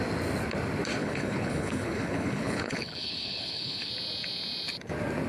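Outdoor forest ambience: a low, steady rustle of air with a few short, high chirps, then a steady high-pitched trill for about two seconds.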